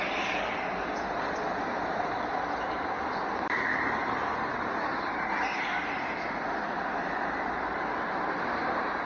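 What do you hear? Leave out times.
Go-kart engines running on a kart track, loud and continuous, their pitch rising and falling with the throttle.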